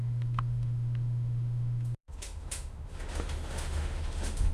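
A steady low hum, then after a cut, scattered light clicks and knocks of a countertop blender and kitchen items being handled at the counter.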